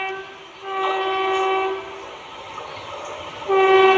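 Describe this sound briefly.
Indian Railways locomotive horn sounding a series of blasts: three shorter ones.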